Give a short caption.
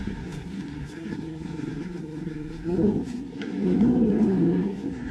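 Footsteps on a dirt trail.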